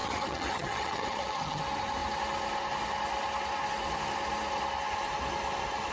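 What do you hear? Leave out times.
Broksonic TV/VCR combo's tape mechanism rewinding a VHS cassette: a steady motor whine.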